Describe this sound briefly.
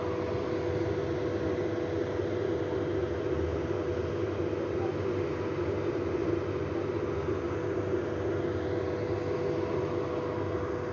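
Steady mechanical hum with a constant droning tone over a noisy rush, unchanging throughout.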